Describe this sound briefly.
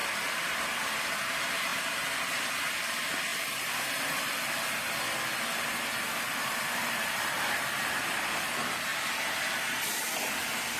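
Large sawmill band saw running and cutting lengthwise through a log, a steady loud hiss-like noise of the blade in the wood over the machine's running.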